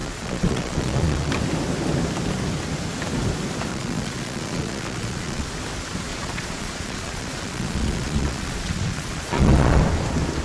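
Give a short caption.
Thunderstorm.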